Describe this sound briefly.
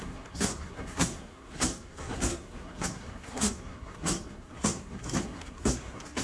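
Office furniture and fittings rattling and banging without pause as the building shakes in a strong earthquake.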